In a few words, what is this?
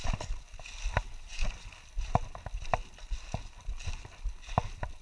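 footsteps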